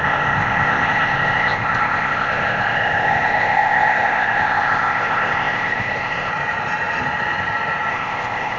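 HO scale model freight train running past on its track: a steady mechanical whir with a faint high whine as the last cars roll by.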